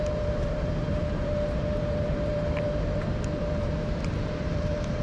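Waterfall and fast-running stream water making a steady, unbroken rush, with a steady hum-like tone running through it.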